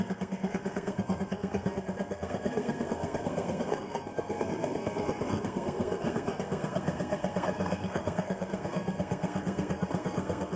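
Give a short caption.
Fairmont M-19 railroad motorcar's one-cylinder two-stroke 5 hp engine running under way, a steady, rapid putt-putt of firing pulses.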